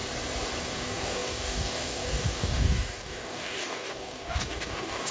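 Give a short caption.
Pet grooming blower (high-velocity dog dryer) running steadily: a rushing hiss of air over a constant motor hum.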